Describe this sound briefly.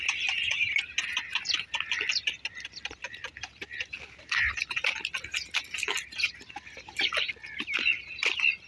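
Donkey walking under a rider, its hooves clicking and crunching on dry, loose dirt in an irregular patter, with birds chirping.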